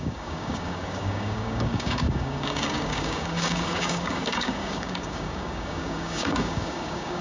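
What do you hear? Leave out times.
Scattered knocks and thuds as a cast concrete countertop and its mold boards are handled.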